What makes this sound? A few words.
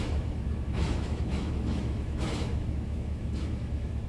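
engine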